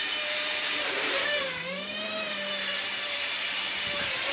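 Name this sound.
RC airboat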